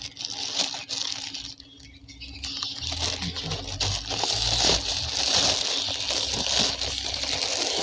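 Clear plastic fish-shipping bags crinkling as the knotted outer bag is worked open and the small bagged fish inside are handled, with one sharp snap about four and a half seconds in.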